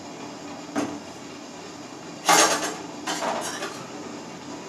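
Stainless steel cookware clattering: a sharp metal clink about half a second in, a loud clank near the middle, then a few lighter clinks, as the perforated steel steamer plate and pot are handled and set down.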